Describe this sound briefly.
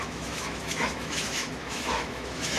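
An adult American bully dog play-fighting with its puppies: scattered short puppy whimpers and squeaks, panting and scuffling.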